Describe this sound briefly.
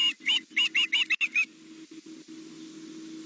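Juvenile osprey food calling: long runs of rapid, high, whistled chirps repeated over and over.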